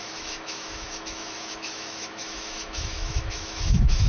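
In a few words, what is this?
spray paint can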